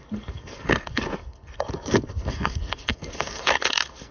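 Corrugated cardboard box being cut and pulled open by hand: irregular scraping, crackling and tearing of cardboard, with a sharper crack a little before the end.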